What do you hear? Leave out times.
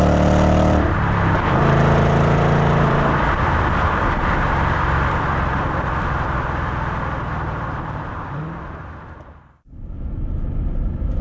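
Supercharged 5.0-litre V8 exhaust heard right at the tailpipes while driving, revving up and falling back several times as the throttle comes on and off.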